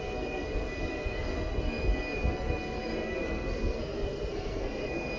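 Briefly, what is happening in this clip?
A steady low rumble with a few faint, steady high-pitched whines above it, even throughout: continuous machine-like background noise.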